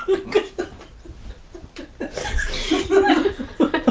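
A young woman laughing in short, breathy bursts, growing louder about two seconds in.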